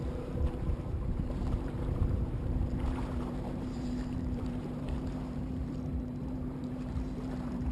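Steady drone of a boat engine across the water, with low wind rumble on the microphone.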